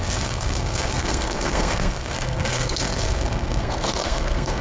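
Woven plastic bale sack crackling and rustling as its stitched seam is cut and pulled open with a cutter, with two sharp clicks, about two seconds in and near the end.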